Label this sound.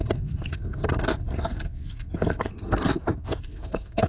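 woodworking clamps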